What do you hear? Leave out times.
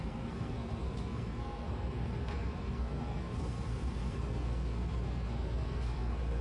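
Hankyu 1000 series electric train pulling out of the station, heard from inside the car by the door. A steady low running rumble grows gradually louder, with a thin steady high tone and a few faint clicks over it.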